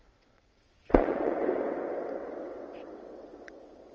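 A single hunting gunshot about a second in, its report echoing and rolling away through the forest for several seconds.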